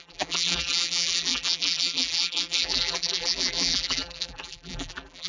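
Sven folding bow saw cutting through a dry, dead log with rapid back-and-forth strokes. The sawing stops about four seconds in.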